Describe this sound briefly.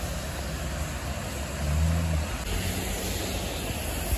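City transit bus driving past and away on a wet road.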